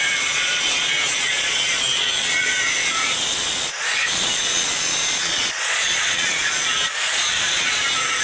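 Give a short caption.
Angle grinder with a thin cutoff wheel cutting a slot into a steel plate: a continuous harsh grinding hiss, broken a few times by brief dips as the wheel lifts from the cut.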